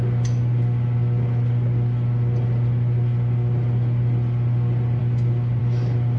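Steady low electrical hum from a running kitchen appliance, unchanging throughout, with a couple of faint light clicks as a spoon works in a jar of dried parsley.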